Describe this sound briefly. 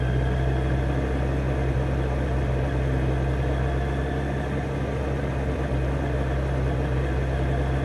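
Kawasaki Z900 inline-four engine running at low, steady revs.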